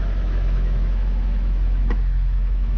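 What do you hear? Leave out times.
M1008 CUCV pickup's 6.2-litre diesel V8 idling steadily.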